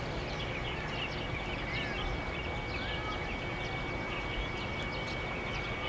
雲林縣水林鄉蕃薯村 - Penthouse platform
On the Penthouse platform, Neighbor's voice, Birdsong sound, Chicken sounds, The sound of firecrackers, Motorcycle sound, Zoom H6 M/S